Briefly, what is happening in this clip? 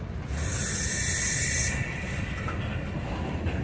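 Covered hopper cars rolling slowly past on the rails with a steady low rumble.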